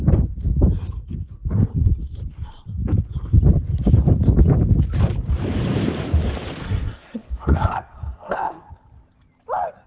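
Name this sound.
footsteps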